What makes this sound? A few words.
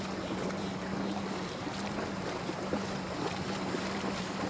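boat engine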